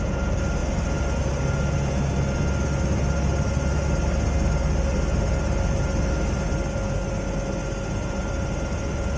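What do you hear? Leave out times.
Steady drone of a Zeppelin NT airship's piston engines and propellers, heard inside the gondola cabin: a deep, even rumble with a constant hum over it.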